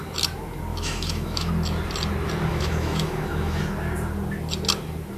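Cutter blade scraping and picking at the solder pads of an LED bulb's circuit board, a run of irregular small scratches and clicks over a low steady hum. The pads are being scraped so the metal joins across a broken connection in the dead bulb.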